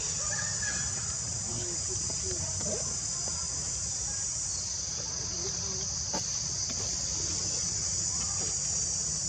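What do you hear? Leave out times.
Steady high-pitched chorus of insects, with a few short falling chirps.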